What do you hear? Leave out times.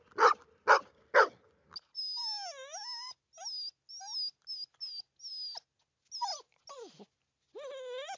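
A dog barking in a long run of short, sharp barks, singly and in quick bursts.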